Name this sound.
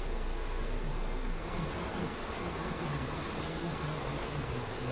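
fan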